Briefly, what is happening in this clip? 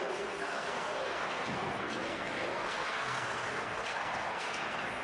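Live ice hockey play in an indoor rink: a steady, echoing din of indistinct shouting and chatter, broken by sharp knocks and clacks of sticks and puck and the odd thud against the boards.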